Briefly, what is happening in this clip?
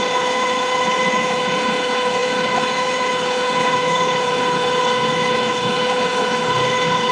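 Cordless drill running steadily at full speed, a constant motor whine, while its spot-weld bit cuts out a factory spot weld in the car's inner-fender sheet metal.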